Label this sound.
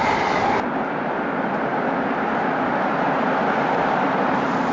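vehicle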